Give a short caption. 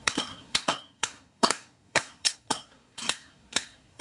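Hand hammer forging a red-hot steel cleaver blade on a post anvil.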